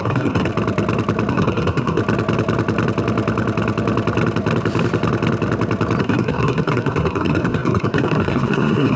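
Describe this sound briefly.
Harley-Davidson Milwaukee-Eight Softail with a 131-cubic-inch V-twin build, idling with a heavy, pulsing beat.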